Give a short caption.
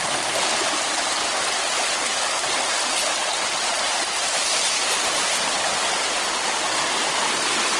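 Fast, muddy river current rushing and churning around rocks at the bank, a steady rushing noise.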